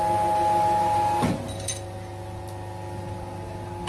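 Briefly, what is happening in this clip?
Hydraulic thread-rolling machine running with a steady, many-toned hum, with several sharp metal clanks.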